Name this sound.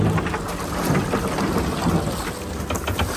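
water splashing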